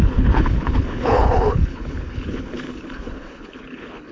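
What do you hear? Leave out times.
Low rumble of a moving vehicle with wind buffeting the microphone.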